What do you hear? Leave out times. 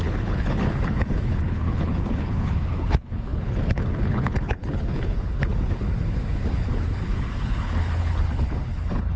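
Wind buffeting the microphone as a Trek Roscoe hardtail mountain bike is ridden along a dirt trail, a steady low rumble with the noise of tyres on dirt and a few sharp knocks from the bike over rough ground.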